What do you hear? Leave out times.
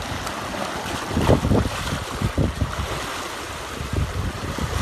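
Surf washing against shoreline rocks, with wind on the microphone.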